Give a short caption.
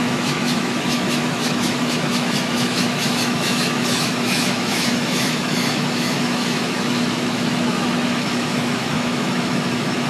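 Steady hum of ground support equipment running beside an Airbus A380 during a landing-gear retraction test on jacks.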